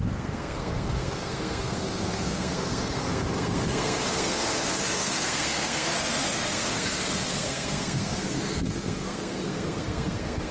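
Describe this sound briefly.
Road traffic on a hill road.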